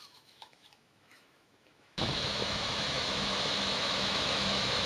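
Water cascading over the face of a masonry dam: a loud, steady rushing that starts suddenly about two seconds in. Before it, a quiet stretch with a few faint crunches of a child biting into an apple.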